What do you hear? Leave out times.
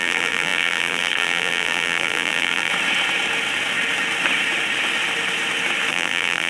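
Shallow water trickling and bubbling around a stone: a steady fizzing crackle.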